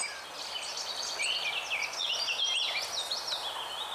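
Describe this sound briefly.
Outdoor spring birdsong from several small birds, many short chirps and trills over a steady background hiss.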